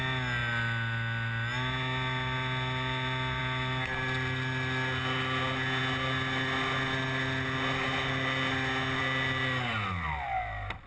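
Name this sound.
RC plane motor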